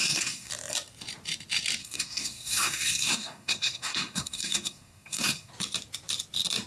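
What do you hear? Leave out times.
A flat-blade screwdriver scraping caked, dried soil off a rusted iron ripping tine.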